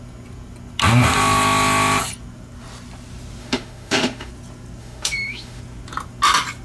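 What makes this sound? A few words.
desoldering gun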